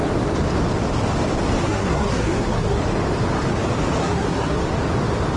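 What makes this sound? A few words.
ocean waves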